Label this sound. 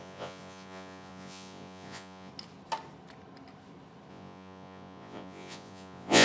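impact wrench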